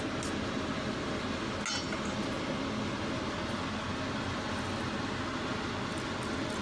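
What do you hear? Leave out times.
Fork clinking against a stainless steel mixing bowl while beating eggs.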